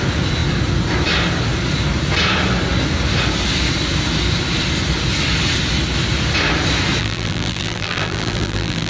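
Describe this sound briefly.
2000 W fiber laser cutting a spiral pattern through stainless steel sheet: a steady hiss of the assist-gas jet, broken by about eight short sharp pops at uneven intervals.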